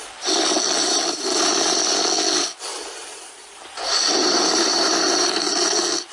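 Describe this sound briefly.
Snoring.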